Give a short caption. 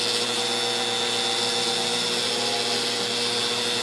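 Rotary tool with a small polishing wheel running steadily at low speed, buffing the clear plastic handle of an S&K screwdriver. Its hum and high whine hold steady, wavering slightly as the wheel is pressed on and eased off. It is kept slow so as not to burn through the plastic.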